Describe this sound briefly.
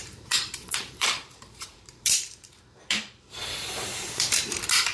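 Plastic cracking and snapping as locking pliers twist a glued ring away from the plastic mounting flange of a stock Subaru WRX door speaker, breaking it along its factory seams a piece at a time.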